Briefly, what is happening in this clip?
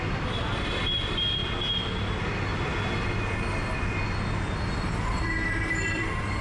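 Busy street traffic, with a steady engine hum from buses, auto-rickshaws and motorbikes and vehicle horns sounding again and again.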